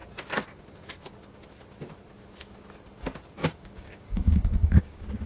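An HDMI cable being handled and plugged in, sped up four times: scattered short clicks and knocks, with a brief low rumble about four and a half seconds in.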